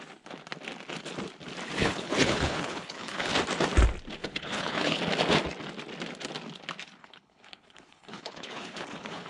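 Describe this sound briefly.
A large green plastic tarp being unfolded and shaken out by hand, its sheet rustling and crackling.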